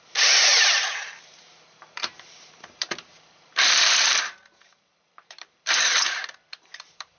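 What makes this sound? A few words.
impact wrench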